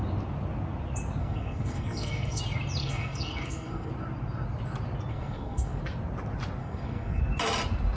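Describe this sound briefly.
Outdoor background of a steady low rumble.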